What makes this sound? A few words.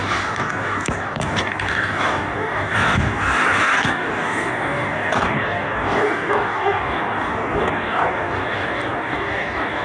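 fur rustling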